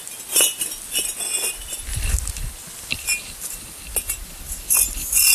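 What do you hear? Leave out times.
Refractory firebricks being dry-stacked by hand, hard ceramic bricks clinking and knocking against one another in irregular short clicks.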